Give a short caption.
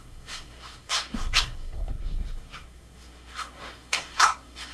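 Handling noise from a camera being picked up and repositioned.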